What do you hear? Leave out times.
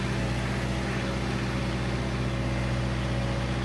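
John Deere 4044M compact tractor's diesel engine running steadily under way.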